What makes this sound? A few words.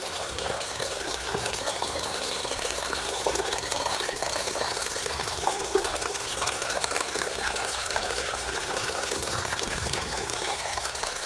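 water spout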